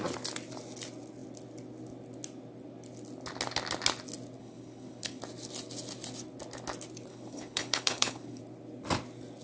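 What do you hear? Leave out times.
Foil-wrapped Kinder chocolate eggs rustling and clicking as they are handled, and the thin foil wrapper crinkling and tearing as it is peeled off an egg. A steady low hum runs underneath.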